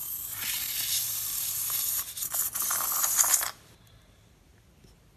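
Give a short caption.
Air and clear slime hissing and spraying out of a snipped, squeezed rubber balloon.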